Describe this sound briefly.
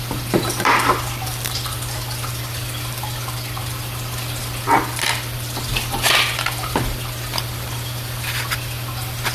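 Scattered small clicks, taps and crinkles of hand work on a wristwatch and a coin-cell battery blister pack: the plastic-and-foil pack crinkling as a CR2016 cell is pushed out, and small parts clicking on a wooden table.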